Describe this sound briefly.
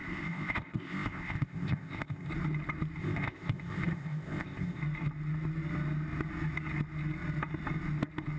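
Engine of a tubular-frame off-road buggy running hard, its pitch rising and falling with the throttle, with frequent knocks and rattles from the chassis as it drives over rough ground.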